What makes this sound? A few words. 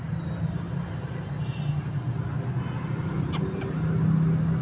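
traffic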